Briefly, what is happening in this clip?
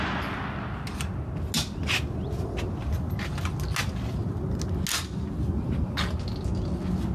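Gunfire from a Colt AR-pattern 9mm carbine.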